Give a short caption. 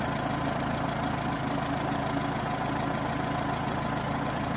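1953 David Brown 25C tractor's engine idling steadily.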